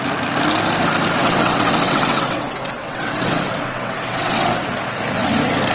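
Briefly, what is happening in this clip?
Supercharged pulling truck's engine running at low speed after its pull, a rough idle that swells a few times.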